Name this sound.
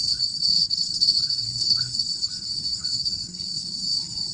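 insects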